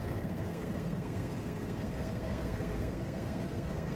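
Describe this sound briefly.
Steady engine and airframe drone of a small survey aircraft heard from inside the cabin.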